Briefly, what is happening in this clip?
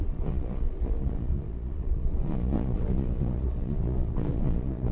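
Tokyu 9000 series electric train running, heard from inside the car.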